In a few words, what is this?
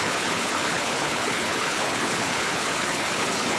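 rushing noise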